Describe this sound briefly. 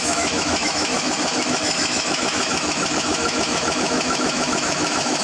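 Diesel engines of hydraulic excavators running steadily under load while digging broken rock.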